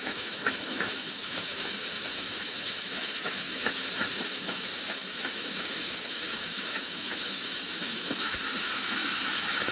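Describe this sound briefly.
Steam locomotive Foxcote Manor on the move, with a steady hiss of steam and rushing air close to the coupled carriage, and faint running noise from the train on the rails.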